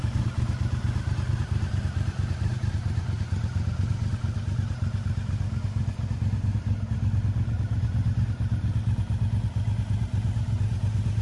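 Honda VTR1000F FireStorm's 90-degree V-twin engine idling steadily, with a fast, even, pulsing beat and no revving.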